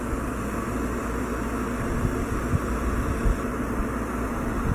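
A steady low rumble of background noise, with a few faint knocks as the camera is handled.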